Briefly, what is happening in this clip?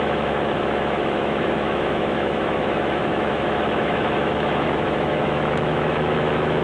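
Loaded Peterbilt log truck's diesel engine running through loud exhaust pipes on a steep downhill grade, a steady drone whose pitch shifts slightly a few times.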